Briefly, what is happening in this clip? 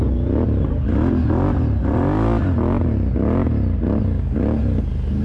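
ATV engine running under load, revving in repeated surges where the pitch climbs and falls, with clattering and scraping from the machine as it is worked.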